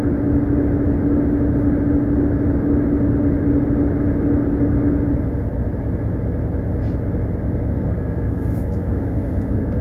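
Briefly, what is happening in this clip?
A lorry's diesel engine idles, a steady low drone heard from inside the cab.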